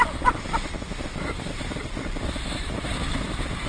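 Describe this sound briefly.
Wind and water rushing past a windsurfer's boom-mounted action camera while the board sails through choppy water.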